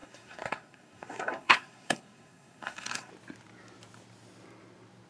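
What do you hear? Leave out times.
Pages of a hardcover picture book being turned and handled: paper rustling and crinkling, with a few sharp flaps and knocks.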